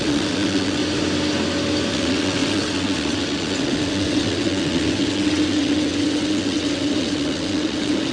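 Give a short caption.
Plasser PBR-400 R track ballast regulator running: a steady machine hum with a dense mechanical clatter, unchanging throughout.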